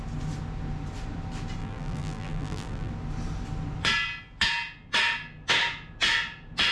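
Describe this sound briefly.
Steel engine hoist legs knocking and clanking against the frame and floor as they are handled and fitted, over a steady hum.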